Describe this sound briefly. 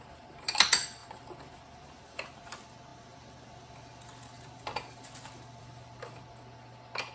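Scattered sharp metallic clicks and clinks of a wrench being fitted and turned on a bicycle pedal spindle at the crank arm, over a low steady hum.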